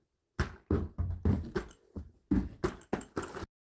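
A rapid, irregular series of loud bangs and knocks, about a dozen sharp hits, that stops about three and a half seconds in.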